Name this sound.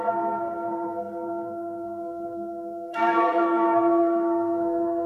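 bell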